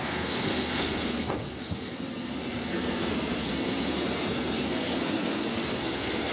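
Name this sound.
freight train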